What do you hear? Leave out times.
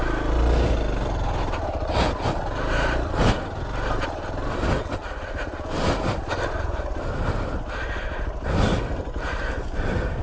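Hero XPulse 200 4V single-cylinder dual-sport motorcycle running while riding over a rough off-road track, with frequent knocks and clatter from the bike jolting over the ground.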